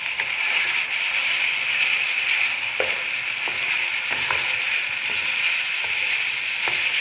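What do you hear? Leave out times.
Chicken and freshly added chopped tomatoes sizzling in hot oil in a pan, stirred with a wooden spoon that knocks against the pan now and then.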